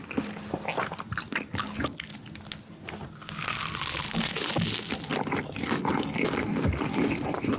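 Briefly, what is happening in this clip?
Close-up crunching bites and chewing of crispy fried chicken coated in cheese-style seasoning powder, a dense run of crisp crackles that comes and goes with each bite.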